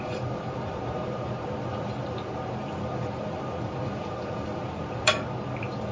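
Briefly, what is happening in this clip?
Pork meatballs frying gently in butter and olive oil in a frying pan over medium heat: a steady low sizzle with a hum underneath.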